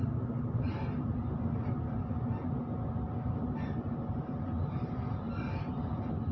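Electric passenger train heard from inside the carriage: a steady low rumble of wheels on the track, broken by four brief high wheel squeals.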